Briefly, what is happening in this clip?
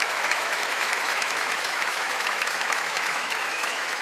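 Large crowd applauding.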